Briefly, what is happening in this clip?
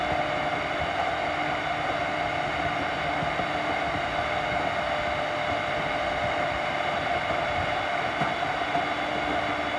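Running sound of a JR East E231 series electric train at a steady speed: continuous wheel-and-rail noise with steady whining tones from its Hitachi two-level IGBT VVVF inverter and traction motors, holding pitch throughout.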